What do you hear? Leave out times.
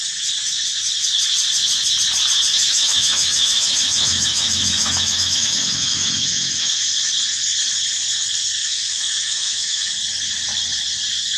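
A steady, dense chorus of insects making a continuous high-pitched hiss.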